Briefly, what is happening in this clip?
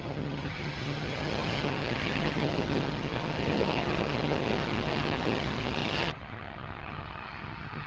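Jet airliner engines on landing, two aircraft one after the other. First an Air Canada narrowbody jet runs steadily as it touches down.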